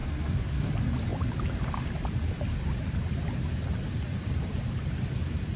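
Water churning and splashing steadily as a dense crowd of catfish thrash at the surface in a feeding frenzy, with a few faint clicks and slaps.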